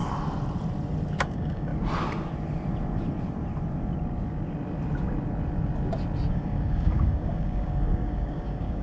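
A small boat's motor running steadily: a low rumble with a faint steady hum over it. A few light clicks and knocks come through, a sharper one at the start and another about a second in.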